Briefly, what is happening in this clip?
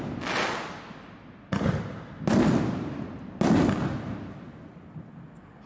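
A 49-shot firework cake with 2-inch tubes firing.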